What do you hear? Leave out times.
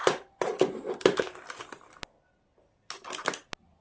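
Hands handling a plastic pencil case and its contents: scattered clicks and taps of hard plastic.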